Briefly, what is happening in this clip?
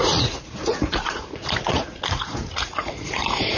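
Someone biting and chewing crunchy food close to the microphone: irregular, soft crunches and mouth clicks.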